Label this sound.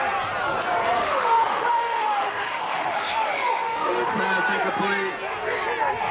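crowd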